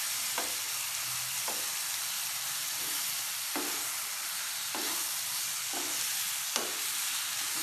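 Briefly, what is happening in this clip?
Whole royna fish and sliced aubergine sizzling in hot oil in a karahi as a wooden spatula stirs them.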